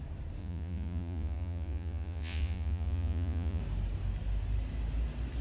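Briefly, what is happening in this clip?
Road traffic rumbling steadily.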